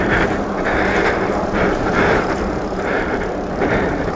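Super73 R-Series electric bike coasting on asphalt: steady tyre rolling noise and wind on the microphone, with a faint low hum in the first couple of seconds.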